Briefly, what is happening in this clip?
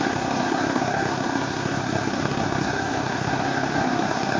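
Ingersoll Rand vertical-tank electric air compressor running steadily, its motor and piston pump charging the tank.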